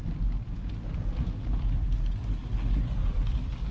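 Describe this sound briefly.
Wind rumbling on a GoPro action camera's microphone while a gravel bike rolls fast over a loose gravel track, with the crunch of the tyres and scattered clicks of stones and rattles.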